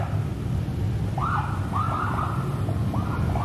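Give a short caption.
A column of police motorcycles passing with a steady engine rumble while their sirens give short rising whoops.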